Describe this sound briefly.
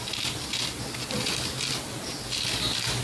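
Small kitchen knife cutting the outer peel off a whole lemon, a faint, irregular run of short crisp scrapes as the blade works around the fruit.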